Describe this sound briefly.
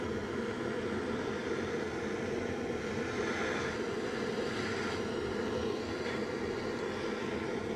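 Shinfuji Power Torch gas torch burning steadily with a loud, even rush as its flame heats a copper water-pipe joint for brazing.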